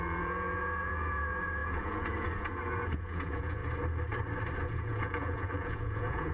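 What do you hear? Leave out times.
Ford Fiesta Mk7 rallycross car's engine at full race effort, heard from inside the stripped cabin: a loud steady low drone whose pitch rises and falls several times through the gears, with scattered sharp knocks.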